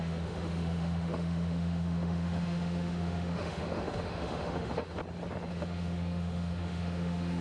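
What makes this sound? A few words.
truck engine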